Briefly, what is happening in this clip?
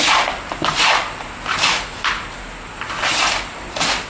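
Hands stirring and turning a dry potting mix of soil and rice hulls in a plastic basin.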